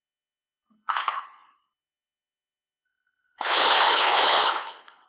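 A single short clack about a second in, then marbles clattering together in a plastic cup in a dense rattle for about a second and a half.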